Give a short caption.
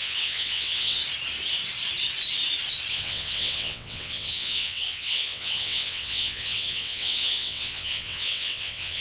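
A flock of budgerigars chattering and warbling nonstop, many birds at once, making a dense, busy twittering with no pauses.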